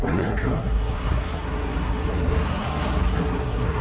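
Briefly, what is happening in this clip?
Muffled, bubbling underwater sound from a camera submerged in a swimming pool, with a few short splashy noises.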